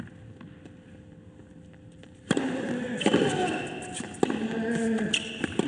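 Tennis rally on an indoor hard court: sharp racket strikes on the ball and shoes squeaking on the court. The play starts suddenly about two seconds in, after a quiet stretch with a few faint ball bounces.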